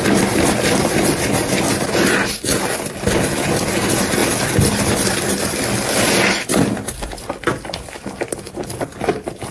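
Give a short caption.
Hands squeezing and lathering a soaked, mushy bar of soap in thick foam: wet squelching and the fine crackle of popping bubbles.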